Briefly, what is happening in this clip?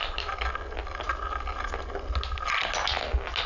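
Wooden balls rolling along the grooved wooden blocks of a marble run: a continuous rolling rumble with a ringing wooden tone, broken by many sharp clacks as balls knock into each other and the track.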